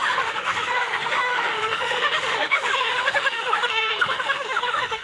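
A pack of African wild dogs twittering: many short, high-pitched chirping calls overlapping in a continuous chatter.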